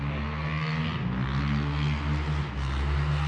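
Motorbike engine running and revving, its note rising and falling.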